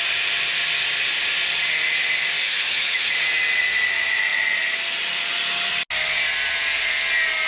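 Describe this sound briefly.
Angle grinder cutting metal on a motorcycle engine, a steady high motor whine under the grinding.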